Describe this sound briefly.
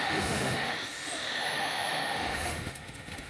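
Loud, steady rush of freefall wind on the skydiver's camera microphone.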